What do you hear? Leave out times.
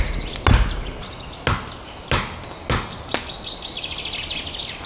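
Axe chopping wood.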